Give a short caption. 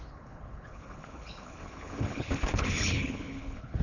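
Mountain bike and rider on a dirt trail.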